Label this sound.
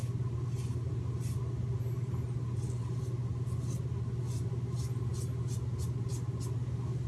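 razor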